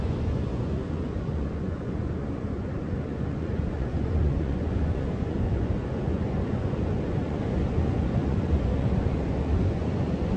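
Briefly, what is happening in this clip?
Ocean surf breaking on a sandy beach: a steady, unbroken rush of waves and foaming water.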